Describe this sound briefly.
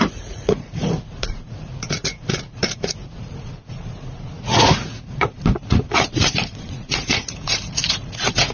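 Kitchen prep sounds.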